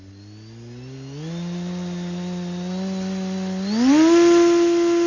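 Surpass C2204 brushless outrunner motor spinning a 3D-printed 6x5.5 folding propeller on a thrust test stand, its hum rising in pitch in steps as the throttle is opened. The biggest and loudest rise comes about four seconds in, after which it holds a steady, higher pitch.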